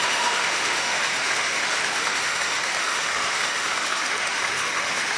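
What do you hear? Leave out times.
Audience applauding a figure skater at a skating competition, the clapping slowly dying down.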